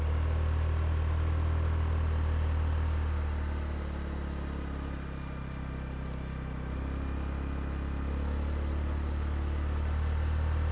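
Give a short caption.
Honda Click i scooter's single-cylinder engine running under way at a steady, low hum.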